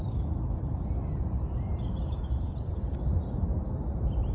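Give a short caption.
Small birds chirping and singing in many short, quick calls, over a steady low rumble.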